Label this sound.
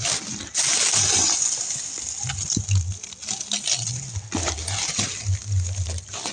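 mulch sack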